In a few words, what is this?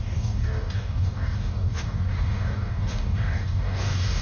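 bird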